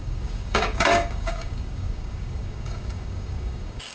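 Metal tools clinking as they are handled: two sharp clinks about a second in, the second loudest with a short ring, then a few fainter taps.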